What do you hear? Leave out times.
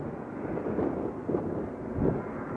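Jet engines of a Ryanair Boeing 737 climbing away after takeoff: a steady jet noise that slowly fades and grows duller as the aircraft recedes.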